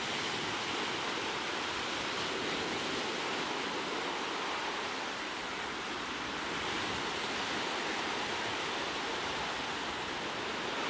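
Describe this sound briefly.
Sea surf breaking and washing steadily, with wind on the microphone.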